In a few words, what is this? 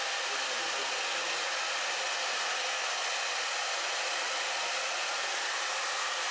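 hair dryer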